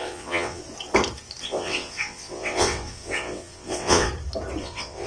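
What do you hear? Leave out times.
A metal utensil clinking and scraping against a karahi in irregular taps while pakoras are lifted out of hot oil, over the hiss and crackle of the oil.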